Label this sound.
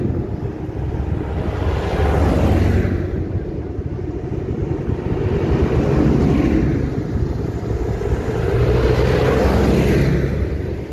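tractor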